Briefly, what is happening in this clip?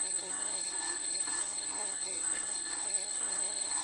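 Bridgeport mill slotting head running.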